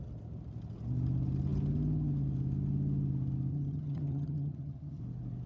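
GM full-size truck's engine pulling under acceleration, heard from inside the cab. The engine note drops away briefly near the start, then comes back about half a second in and holds steady.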